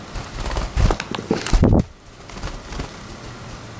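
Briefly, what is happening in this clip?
Scattered taps, knocks and rustles of a small pet finch hopping and fluttering about a man's hand and head.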